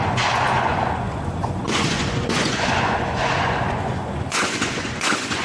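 28-gauge over-under shotguns firing at skeet doubles: four sharp shots in two pairs, each pair well under a second apart, the first pair about two seconds in and the second near the end.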